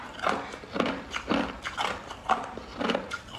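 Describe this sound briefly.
A slab of clear hard ice being bitten and chewed.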